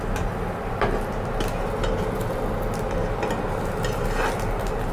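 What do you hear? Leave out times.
Egg omelette sizzling steadily in butter in a nonstick frying pan. A metal spatula scrapes and taps against the pan.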